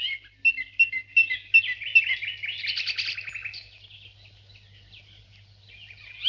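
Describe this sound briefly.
Lyrebird singing in three bursts of quick, repeated high whistled and trilled notes.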